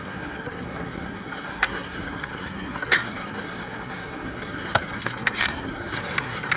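Steady background noise of a small fishing boat at sea, broken by a handful of short sharp clicks and knocks as the rail-mounted electric fishing reel and its metal bracket are handled.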